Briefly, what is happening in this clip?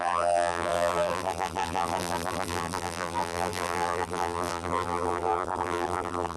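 A large flock of chickens clucking continuously, with roosters crowing now and then.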